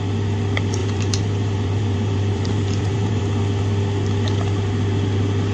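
Steady low machine hum with a few faint light clicks and taps as thick beetroot cake batter is scraped off a utensil into a metal loaf tin.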